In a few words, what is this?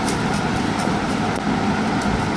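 broom sticks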